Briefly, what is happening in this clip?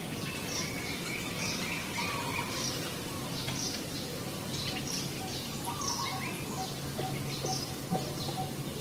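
Outdoor insect and bird chirping.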